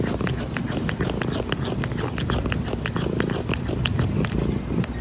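Domestic cat purring softly right by the microphone, with a fast run of light ticks through the purr.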